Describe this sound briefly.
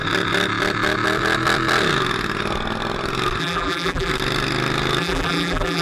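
Derby car's engine heard from inside the car, revving up and down repeatedly as it drives, with dense rattling and knocking throughout.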